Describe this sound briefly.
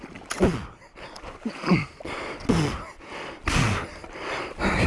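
Men breathing hard, with gasps and short grunts of effort while straining to lift a heavy waterlogged motorcycle, and scattered thuds and knocks in between.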